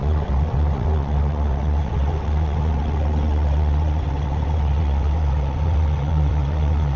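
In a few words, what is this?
truck engine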